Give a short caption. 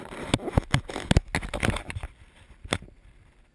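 Fingers rubbing and tapping on a GoPro's housing and lens.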